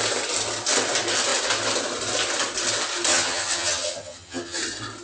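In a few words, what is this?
wok sizzling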